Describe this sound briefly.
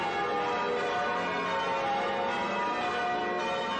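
Church bells rung full-circle in changes (English change ringing), heard close up from the bell chamber just above the bells: an unbroken run of overlapping bell strikes, each ringing on into the next.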